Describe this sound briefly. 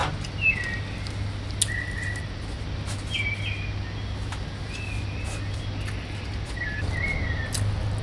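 Birds chirping, with short, repeated calls and little gliding whistles over a steady low hum.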